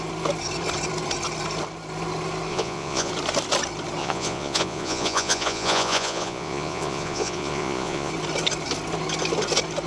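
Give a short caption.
NT18K mini excavator's engine running steadily as the machine works, with frequent knocks, clanks and cracks of wood and sheet-metal debris being handled.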